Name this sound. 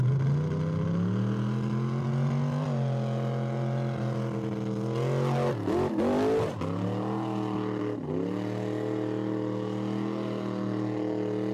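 truck engine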